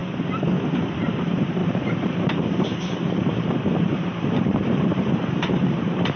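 Well-service rig's engine running steadily with a low rumble, wind buffeting the microphone, and a few sharp knocks from the rig in the second half.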